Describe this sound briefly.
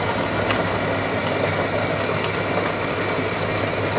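Automatic coffee machine running its latte macchiato programme.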